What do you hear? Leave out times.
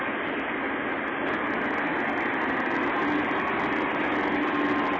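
Heavy machinery's diesel engines running steadily, a continuous mechanical drone with a few faint held tones and no change in level.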